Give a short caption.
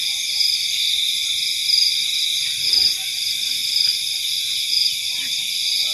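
Night chorus of crickets and other insects: a steady high-pitched trilling in several layered bands, one of them pulsing evenly.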